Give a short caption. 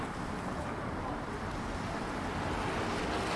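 Rainy city street ambience.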